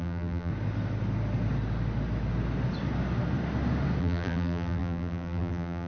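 Steady low rumble of city road traffic, with a few short, faint high chirps between about three and five seconds in.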